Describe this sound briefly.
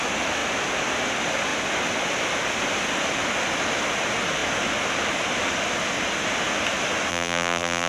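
A waterfall's water rushing, a loud, steady roar of falling water.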